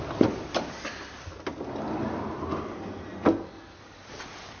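Blum Space Step plinth step pushed open with a foot: a sharp click from its push-to-open mechanism, then a few light knocks and a steady rolling noise from about two seconds in as the step slides out on its runners.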